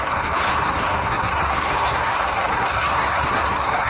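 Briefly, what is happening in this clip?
Diesel tractor engine running steadily.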